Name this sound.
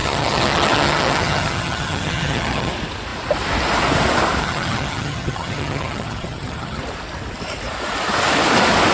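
ocean waves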